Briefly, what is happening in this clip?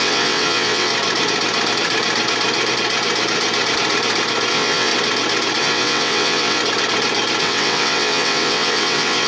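Film projector running at a steady, even level, its mechanism sounding without a break.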